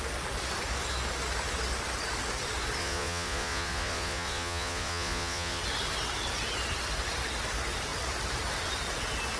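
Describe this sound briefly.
Small waterfall in a rocky stream splashing steadily.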